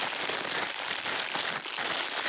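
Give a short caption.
Shiny black plastic wrapping of a surprise package being squeezed and crumpled in the hands, making a dense, continuous crinkling crackle.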